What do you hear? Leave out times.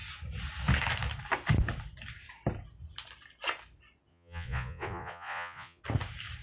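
A crumpled sheet of notebook paper being crinkled and smoothed flat by hand on a wooden table: irregular crackling and rustling.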